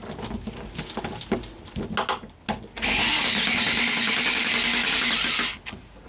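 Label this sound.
electric screwdriver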